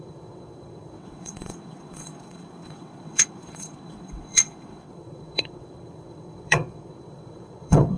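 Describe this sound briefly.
Plastic lipstick tubes and cases handled on a tabletop.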